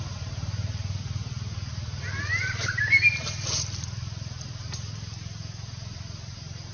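A steady low motor hum, like distant engine traffic. About two and a half seconds in, a short burst of high, rising chirping calls comes with a few sharp clicks, then fades.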